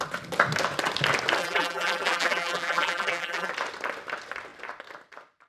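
Audience applauding, many hands clapping at once, starting just after the talk's last words and fading away about five seconds in.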